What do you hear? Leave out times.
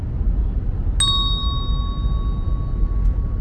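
Outdoor street ambience on a pedestrian promenade: a steady low rumble of distant traffic with passers-by talking faintly.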